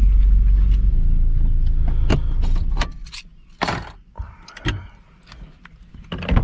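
Van driving, heard from inside the cab: a loud low road and engine rumble that breaks off about two and a half seconds in. Then a few clicks and knocks in the cab, with a short rushing noise in the middle.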